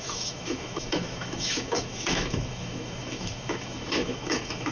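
Black vinyl electrical tape being pulled off the roll and worked around twisted wire splices in a junction box: a run of short crackles and clicks, the loudest a little over two seconds in.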